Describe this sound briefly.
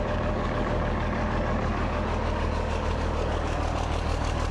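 Caterpillar 977K track loader's diesel engine idling steadily just after being started, having sat for a couple of weeks.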